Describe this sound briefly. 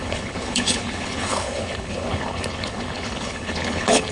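Metal spatula scraping and clinking against a wok while stirring jackfruit in coconut milk.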